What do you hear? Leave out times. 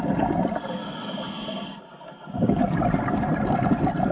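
A scuba diver breathing through a regulator underwater.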